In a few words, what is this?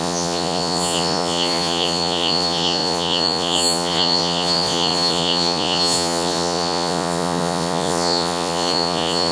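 songbird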